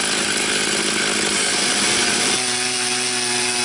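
Stihl chainsaw running at high revs, ripping lengthwise through a cherry log to mill boards. About two and a half seconds in, the noisy cutting sound gives way abruptly to a steadier, evenly pitched engine note.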